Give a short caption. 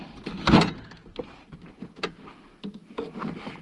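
Plastic body panels and fuel tank of a riding mower being handled and pushed into place: a string of hard plastic knocks, clicks and rattles.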